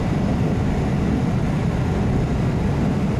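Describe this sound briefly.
Running noise of a JR KiHa 75 diesel railcar, whose Cummins diesel engine drones at a steady pitch.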